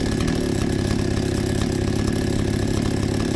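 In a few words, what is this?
chainsaw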